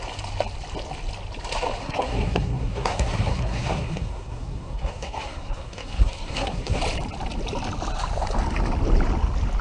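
Wind buffeting the microphone and small waves lapping against a boat's hull, with a few light knocks.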